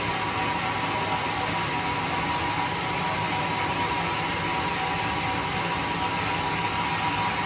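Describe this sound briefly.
Sawmill saw running steadily, a constant mechanical noise with a high, even whine.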